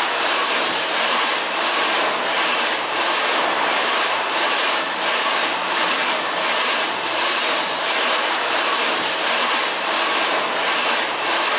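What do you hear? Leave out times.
Flatbed UV LED printer running a varnish print pass.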